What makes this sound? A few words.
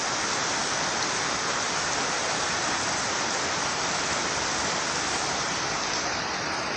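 rain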